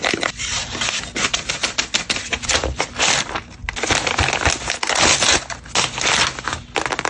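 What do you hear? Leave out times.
Paper crinkling and rustling as hands handle homemade paper blind bags and sheets, with many small crackles and clicks and a few brief pauses.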